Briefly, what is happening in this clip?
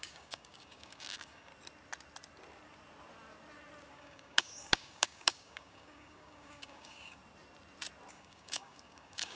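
Large kitchen knife chopping garlic, shallot and chili on a wooden stump board: sharp knocks in small irregular clusters.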